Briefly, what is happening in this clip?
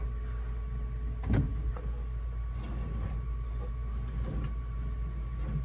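A Garmin GNS480 avionics unit is slid out of its metal panel rack: a sliding rub of the metal case over a steady low hum.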